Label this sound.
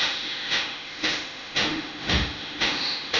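ticking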